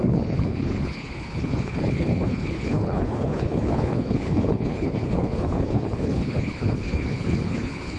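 A waterfall on a river in flood, its floodwater pouring over the falls in a loud, unbroken rush, with wind buffeting the microphone.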